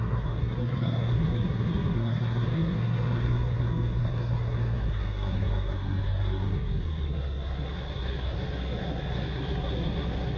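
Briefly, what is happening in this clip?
A motor vehicle engine running at low speed.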